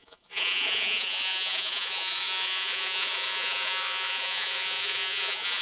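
Angle grinder starting about half a second in, its motor whine rising as it spins up. It then runs steadily while its cutting disc cuts through the thin tin casing of an old water heater.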